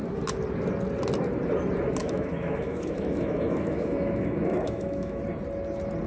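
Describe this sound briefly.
Outdoor tornado warning siren sounding a steady tone over a heavy low rumble, with scattered sharp crunching clicks of a puppy chewing a raw chicken leg.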